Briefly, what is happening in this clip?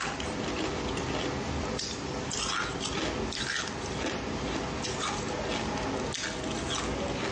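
Clear, hard ice cubes being bitten and crunched between the teeth: a continuous run of sharp cracking crunches.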